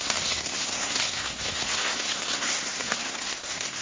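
Several hand-held sparklers burning at once, a steady fizzing hiss with fine crackles.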